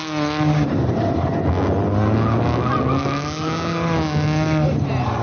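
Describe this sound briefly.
A car engine in a hatchback, revving hard up and down as the car is driven through a cone slalom course.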